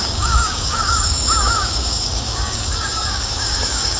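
A bird calling in a quick series of short arched calls, about two a second, clear at first and fainter in the second half, over a steady high-pitched insect drone.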